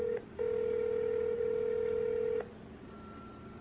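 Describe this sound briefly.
Telephone ringing tone through a smartphone's speaker as an outgoing call rings.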